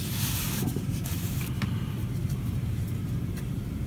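Steady low hum in the room, with a soft slide and a few faint taps of trading cards being set down on a tabletop in the first couple of seconds.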